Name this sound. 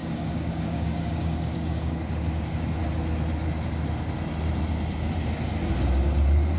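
tractor engine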